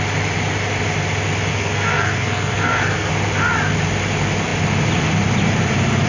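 A bird calls three times, short calls a little under a second apart, over a steady low hum.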